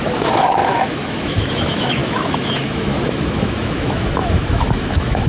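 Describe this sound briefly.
A dog licking and chewing a ball of frozen wet dog food, with irregular wet bites and clicks.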